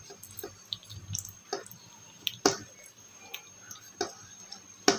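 Thick spiced masala simmering in an open pressure cooker, giving off faint, scattered soft pops and clicks roughly a second apart.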